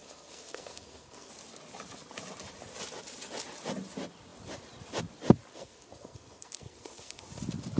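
Goats' hooves and footsteps crunching and shuffling on dry straw stubble, with rustling, a sharp knock a little past halfway, and denser crunching near the end.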